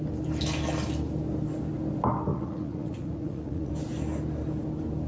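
Silicone spatula stirring damp masa flour in a glass mixing bowl, soft scraping and squishing, with one sharp glass clink a little over two seconds in. A steady low hum runs underneath.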